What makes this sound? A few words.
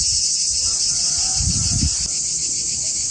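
rooster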